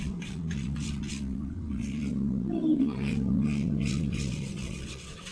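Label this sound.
paintbrush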